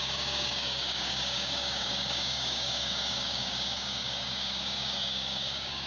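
Kubota L5018 tractor's diesel engine running steadily under load as it pulls a rotary tiller through wet paddy mud, with a steady high hiss over the engine.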